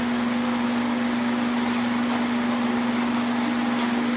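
Electric fan running steadily: an even whir of moving air with a constant hum.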